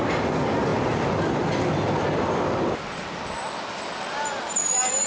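Loud, steady noise of a London Underground train at the platform, cutting off suddenly about two and a half seconds in. After that, quieter street background with faint voices.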